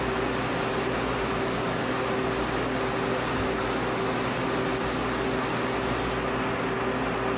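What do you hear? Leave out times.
A steady, unchanging droning hum at a constant pitch, with no beat or breaks.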